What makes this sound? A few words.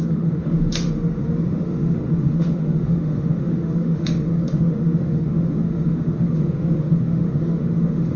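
drone parts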